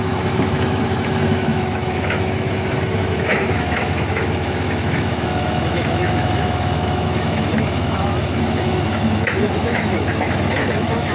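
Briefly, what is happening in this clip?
Heavy diesel engine of a road roller running steadily, with a low, even hum that does not change.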